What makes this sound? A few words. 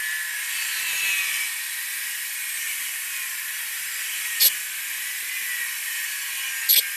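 clicks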